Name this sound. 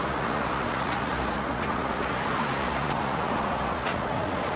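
traffic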